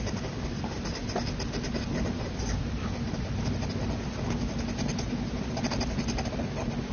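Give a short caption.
HB pencil scratching faintly on drawing paper in quick hatching strokes, coming in short flurries of rapid strokes.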